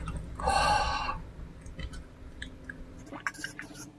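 A man's breathy sigh through the mouth about a second in, then faint mouth clicks and a short sip from a glass near the end.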